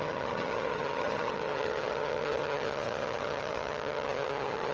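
Eachine Wizard X220 quadcopter's four brushless motors spinning Racerstar 5048 propellers, heard through its onboard camera: a loud whine of several close tones beating together over a rushing hiss. The pitch dips and rises a little past the middle as the throttle changes.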